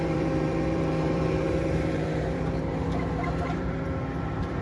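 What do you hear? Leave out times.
Large diesel engine running steadily at constant speed, with a low rumble under a steady hum.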